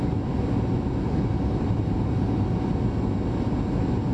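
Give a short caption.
Steady cabin noise of a Boeing 737 MAX 8 on final approach, heard from a window seat by the wing: a deep rush of airflow and the CFM LEAP-1B engines' drone, with a faint steady whine above it.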